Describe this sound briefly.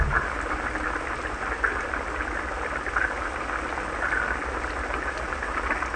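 Beef stew simmering in a wok: faint, steady bubbling.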